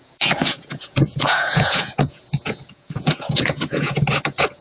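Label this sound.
handling noise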